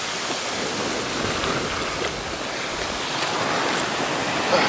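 Ocean surf washing up a sandy beach, the foaming swash rushing around the wader's legs in a steady noise.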